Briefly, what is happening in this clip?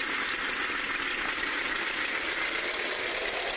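Recorded Nakajima Sakae radial aircraft engine sound played through a hobby RC sound unit's two small speakers. The engine runs steadily.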